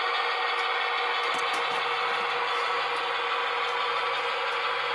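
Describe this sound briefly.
Model railway locomotives running on a layout: a steady engine-like drone.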